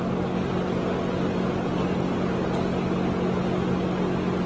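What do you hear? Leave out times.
A steady, unchanging machine drone with a low hum, like a motor running.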